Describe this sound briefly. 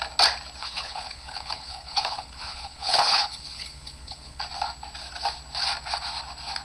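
Cardboard trading-card box being handled and opened by hand: light scraping with a few sharp taps and clicks, over a steady background hum and hiss.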